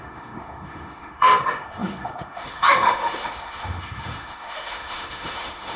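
A dog barks twice, each bark short and sudden: once about a second in and again about two and a half seconds in.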